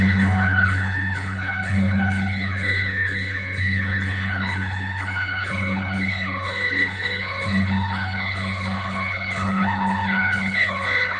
Jinghou St., Wenshan Dist., Taipei City - SoundMap20121128-3
Taipei City, Wenshan District, 集應廟停車場, 28 November 2012